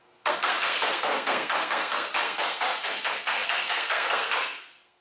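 Hammer striking a bare steel car quarter panel in a fast, even rhythm, several blows a second, the sheet metal ringing between blows. The hammering starts abruptly just after the start and dies away about four and a half seconds in.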